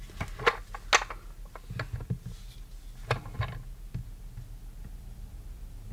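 Scattered light taps and clicks from a small manual die-cutting machine and a measure being handled, several in the first four seconds, over a faint steady low hum.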